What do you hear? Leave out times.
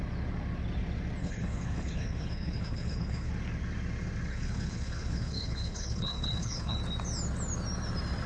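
Small birds chirping and calling in short falling notes and trills, over a steady low hum.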